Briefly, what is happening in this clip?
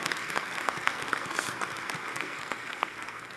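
Applause from a small crowd.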